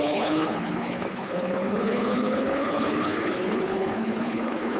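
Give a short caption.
Several Porsche 911 GT3 Cup (992) race cars passing one after another, their 4.0-litre flat-six engines climbing in pitch through upshifts.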